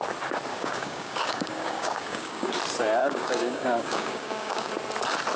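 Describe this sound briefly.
Footsteps on bare dirt and dry fallen leaves, an irregular series of short scuffs and crackles as someone walks slowly across the ground.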